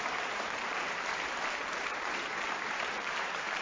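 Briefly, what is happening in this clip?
Audience applauding steadily: dense, continuous clapping from a full concert hall.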